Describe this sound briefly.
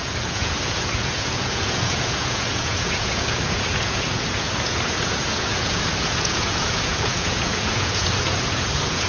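Steady rain falling on broad papaya leaves, with scattered drops ticking.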